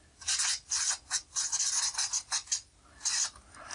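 Felt-tip marker writing on flipchart paper: a run of short, faint strokes as the words are written out.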